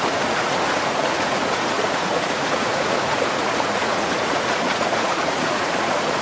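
Mountain stream cascading over rocks: a steady rush of falling water that starts abruptly just after the beginning.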